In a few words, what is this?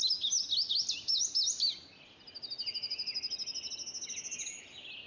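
songbird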